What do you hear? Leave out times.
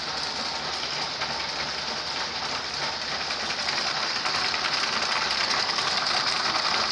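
A 24-spindle high-speed wire braiding machine running, its spindles clattering in a dense, steady mechanical rattle with a bright high hiss.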